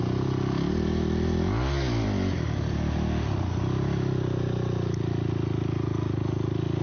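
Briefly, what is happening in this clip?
ATV engine running under way, its revs rising and falling with the throttle several times.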